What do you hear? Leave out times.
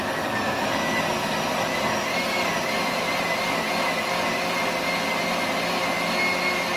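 Countertop blender motor running steadily, puréeing chopped leafy greens and liquid into a smooth green juice.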